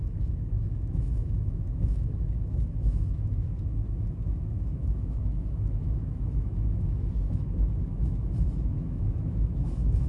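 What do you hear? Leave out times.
A car driving along, heard from inside the cabin: a steady low rumble of engine and road noise.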